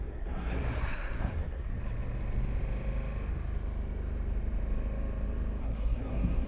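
Motorcycle engine running steadily at cruising speed, with heavy wind rumble on the bike-mounted microphone.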